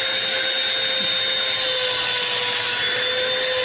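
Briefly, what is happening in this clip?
Vacuum cleaner running steadily, its motor whine wavering slightly in pitch, with the nozzle drawn over a Bengal cat's fur.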